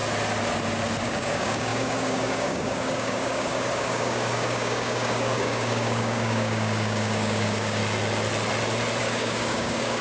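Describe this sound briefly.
New Holland T6050 tractor's diesel engine running steadily under load, driving a rear-mounted rotary tiller through tall vegetation.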